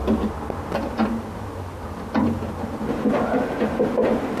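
Screwdriver working on screws in the windshield's centre bar and frame: a scattering of small clicks, taps and scrapes of metal, one sharper tap about halfway through and several more close together near the end.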